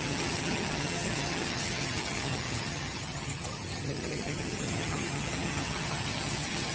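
Sea surf breaking and washing over a rocky boulder shore: a steady rush of churning water, with wind buffeting the microphone.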